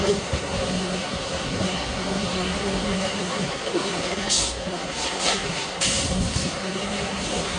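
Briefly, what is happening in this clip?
Loaded iron-ore wagons of a long freight train rolling past on steel rails with a steady rumble and hum, and brief high-pitched wheel squeals a few times.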